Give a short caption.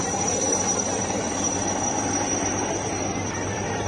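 A turbine helicopter of the Alouette III (HAL Chetak) type flying low overhead.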